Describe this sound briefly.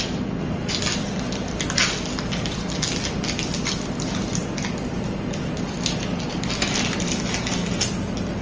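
Gloved hands packing chocolates into a cardboard gift box's tray: scattered light clicks, taps and rustles.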